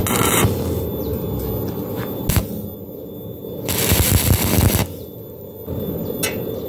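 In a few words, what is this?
welding arc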